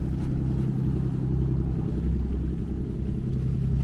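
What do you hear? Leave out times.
Motorboat engine running steadily: a low, even hum.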